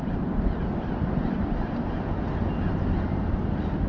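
Wind buffeting the microphone: a steady, uneven low rumble. Faint bird chirps come through above it.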